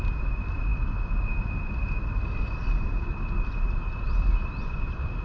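Steady low outdoor rumble with a thin, steady high-pitched whine running through it.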